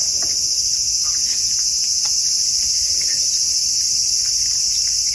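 Steady high-pitched chorus of insects, with scattered faint soft ticks as a cat chews and licks wet food from a plate.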